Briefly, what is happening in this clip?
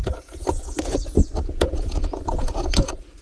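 Irregular metallic clicks, taps and knocks from small engine parts being handled as the piston is fitted onto the connecting rod of a two-stroke engine.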